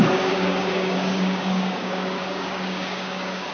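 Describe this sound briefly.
Ten-coach Class 444 electric multiple unit running past along the platform, its wheels clacking over the rail joints in quick pairs of knocks as each bogie passes.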